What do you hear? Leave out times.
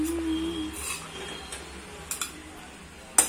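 Metal spoon scraping and clinking against a steel kadhai as cooked leafy greens are scooped out. There are a few sharp clinks.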